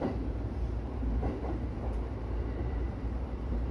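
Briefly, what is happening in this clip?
JR E231-series electric train running along the track, heard from inside the driver's cab: a steady low rumble with irregular clacks from the wheels on the rails.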